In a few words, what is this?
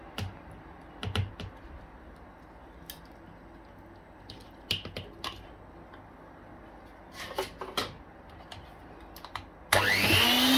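hand mixer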